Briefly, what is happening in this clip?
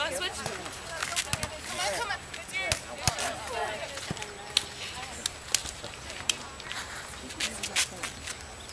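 Beach volleyball play: a string of sharp slaps of hands striking the ball, with players' calls and shouts breaking in several times.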